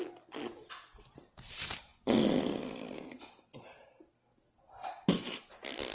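Air forced out of puffed-out cheeks through closed lips as fingers squeeze the cheeks, in rude, fart-like sputters. One long sputter comes about two and a half seconds in, then shorter puffs and pops near the end.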